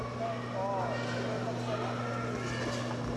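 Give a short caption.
Boxing arena crowd ambience: scattered voices and murmur from the spectators over a steady low hum.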